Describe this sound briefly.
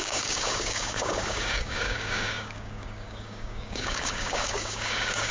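Water splashing and sloshing beside a kayak as a hooked fish thrashes at the surface while it is played in, with a few sharp knocks of gear against the hull.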